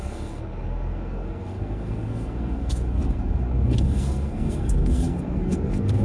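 Car cabin noise while driving: a steady low rumble of engine and road that slowly grows louder, with a few faint clicks.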